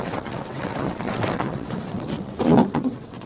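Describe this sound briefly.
Sailing dinghy activity: a steady wash of water and wind with many small knocks from the boat.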